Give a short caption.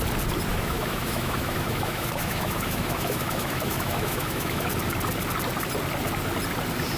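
A bass boat's motor running steadily at low speed, with water washing along the hull.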